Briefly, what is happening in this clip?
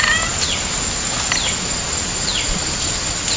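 Forest ambience: scattered short downward-sliding bird chirps over a steady high-pitched whine, with a few low calls in the background.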